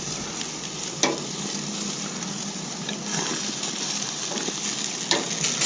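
Chicken wings sizzling on the hot grates of a Camp Chef FTG600 propane grill, a steady frying hiss, with a few sharp clicks of metal tongs against the grate as the wings are turned.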